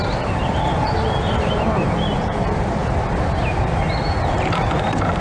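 Birds calling with short chirps and whistles over a steady low rumble, with a few sharp clicks near the end.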